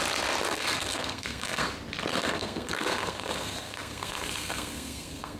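Crinkling of a plastic packet of brown sugar being handled and squeezed open, loudest about one and a half and two and a half seconds in. A softer hiss follows as the sugar is poured into a wooden bowl.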